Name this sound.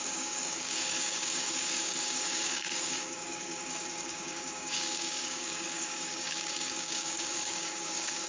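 wood lathe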